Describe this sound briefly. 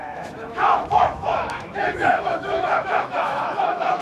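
A rugby team performing a haka: many young men's voices shouting and chanting in unison, with sharp slaps and stamps.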